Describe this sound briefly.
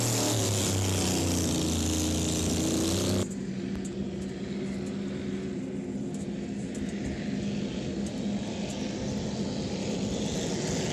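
Racing hydroplane engines at speed.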